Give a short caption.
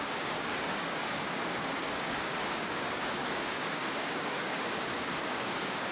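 Steady rush of river water through a rocky gorge: an even hiss without breaks or changes.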